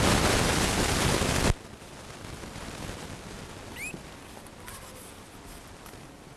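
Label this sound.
puppy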